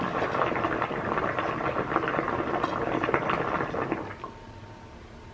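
Hookah water bubbling steadily for about four seconds as smoke is drawn through the hose, then stopping.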